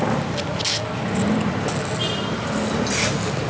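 Steady road traffic noise with a shifting engine hum, broken by a few short hisses about half a second in and again near the end.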